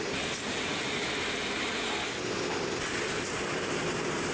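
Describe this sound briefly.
Fidia Vampa Trevi shopping-bag making machine running: a steady mechanical hum under a hissing rush.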